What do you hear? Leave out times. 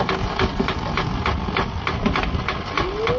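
Fiat 127's four-cylinder engine being turned over by its starter motor.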